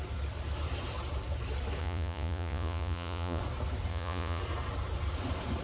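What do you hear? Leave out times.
Steady low wind rumble on the microphone, mixed with the wash of surf.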